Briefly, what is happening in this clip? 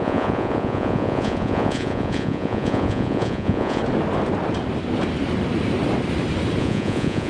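Freight train cars (covered hoppers and tank cars) rolling past close by: a steady rumble of steel wheels on rail, clacking over the rail joints.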